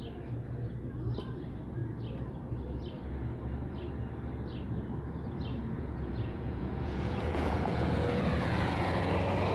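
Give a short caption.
A road vehicle approaching along the street.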